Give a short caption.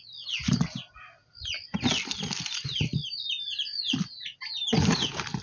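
Knocks and rustles of tomatoes and chayote being handled between a woven plastic basket and a plastic basin, several sharp knocks standing out. Through it, birds chirping rapidly with many short, high, falling chirps, over a steady high hiss.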